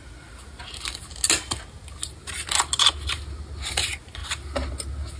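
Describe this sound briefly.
Small craft pieces handled by hand: scattered light clicks and rustles.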